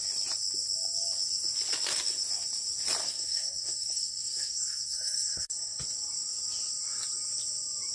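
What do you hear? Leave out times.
Steady, high-pitched chorus of insects, with scattered short knocks and rustles.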